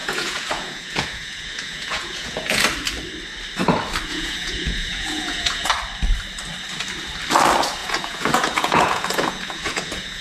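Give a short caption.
Irregular sharp knocks and scuffs at uneven intervals, over a faint steady high-pitched tone.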